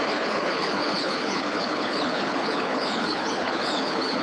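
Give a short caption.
Many small birds chirping and twittering in quick, high notes over a steady hum of background noise.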